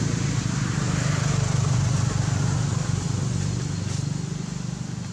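A motor vehicle's engine running: a steady low hum that swells to its loudest two or two seconds in and then slowly fades.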